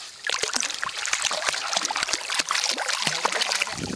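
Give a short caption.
A poodle swimming, its front paws paddling and slapping the water surface in quick, irregular splashes.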